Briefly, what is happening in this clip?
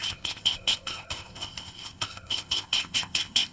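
Wire balloon whisk beating an oil-and-vinegar dressing in a glass bowl.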